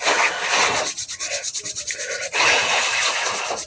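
Palms rubbed briskly together to warm cold hands: a dry, scratchy skin-on-skin rubbing in two spells, one in the first second and a longer one starting past halfway.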